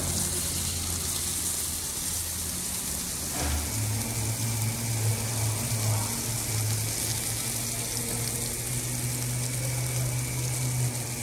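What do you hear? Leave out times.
Fish frying in oil on a flat tawa griddle: a steady sizzle, with a low steady hum underneath.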